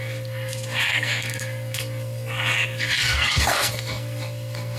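A pug panting and breathing hard in irregular bursts, excited while waiting for a treat; the loudest burst comes a little past halfway. A steady low electrical hum runs underneath.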